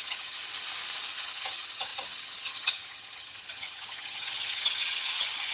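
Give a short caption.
Chopped peppers and green onions sizzling in hot oil in a nonstick wok, stirred with chopsticks. A few sharp taps come first.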